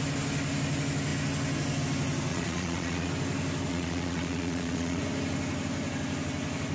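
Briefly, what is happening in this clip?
Garlic peeling machine running steadily: a constant motor hum under a dense, even hiss.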